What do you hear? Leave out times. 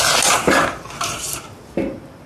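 A metal spatula scrapes and stirs thick mashed mango against the side of a steel pan.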